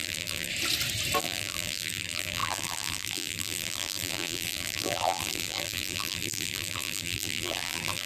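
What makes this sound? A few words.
fish splashing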